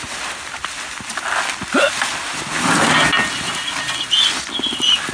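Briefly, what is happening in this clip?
A cut evergreen Christmas tree's branches rustling and scraping as it is shoved into a pickup truck bed, with a man's effortful grunts.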